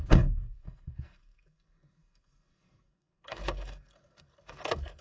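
Car door shutting with a heavy thump just after the start, then near quiet with two short bursts of handling noise, rustling and clatter, later on. The engine is not yet running.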